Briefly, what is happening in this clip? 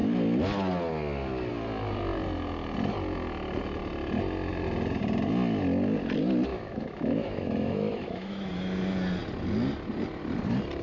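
Enduro dirt bike engine under hard throttle, its pitch rising and falling again and again as it is revved and eased off.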